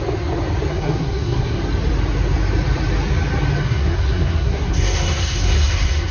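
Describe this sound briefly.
A Great Western Railway Hitachi Intercity Express Train running alongside the platform on its underfloor diesel engines, the rumble of engines and wheels on the rails growing steadily louder as the carriages come level.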